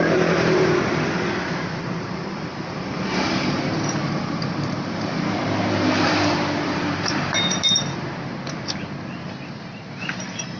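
Metal wrench clinking against the motorcycle engine as the spark plug is refitted, with a quick cluster of sharp clinks about seven and a half seconds in, over the hum of passing traffic that swells and fades twice.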